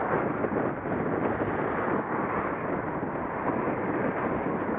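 Steady wind noise rushing over a bicycle-mounted camera's microphone while riding along the road, with the passing car's tyres and engine lost in it.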